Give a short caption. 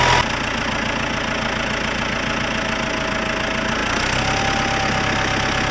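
Ford 755 backhoe loader's engine running steadily as the machine drives away.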